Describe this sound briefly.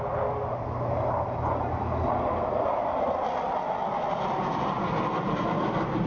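Avro Vulcan XH558's four Rolls-Royce Olympus turbojets in a loud, steady jet roar as the bomber flies past.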